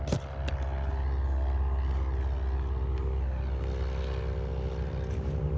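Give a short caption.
Steady low engine drone with a few knocks.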